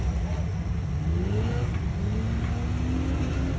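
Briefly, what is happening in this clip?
Rock-crawler Jeep's engine running under load as it climbs a steep rock ledge, over a steady low rumble.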